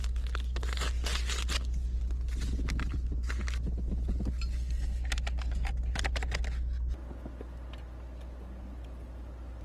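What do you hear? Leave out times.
Handling sounds of making hot cocoa on a small camp stove: clicks, knocks and scraping.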